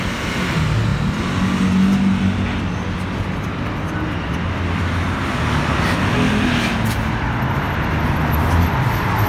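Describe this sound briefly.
Steady road traffic noise from passing cars, with low engine hum rising and falling.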